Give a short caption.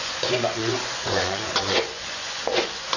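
Sliced meat stir-frying in a steel wok: a steady sizzle, with the metal spatula repeatedly scraping and clicking against the pan.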